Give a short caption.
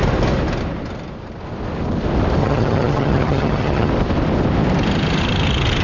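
Go-kart running at speed on a wet track, heard from a camera mounted on the kart.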